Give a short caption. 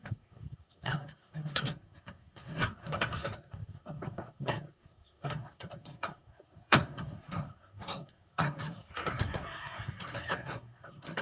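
Pliers twisting steel tie wire around reinforcing-bar crossings: irregular metal clicks, snaps and scraping of wire against the bars.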